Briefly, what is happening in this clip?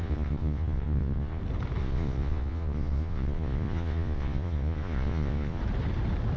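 Wind buffeting the microphone in a steady, heavy low rumble, swelling and easing in gusts.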